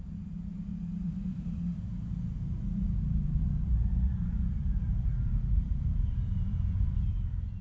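Low rumble of traffic crossing the concrete road bridge overhead, growing louder a few seconds in and cutting off suddenly near the end.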